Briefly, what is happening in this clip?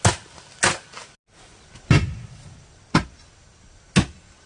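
Sharp hand-tool blows on bamboo: a few scattered knocks.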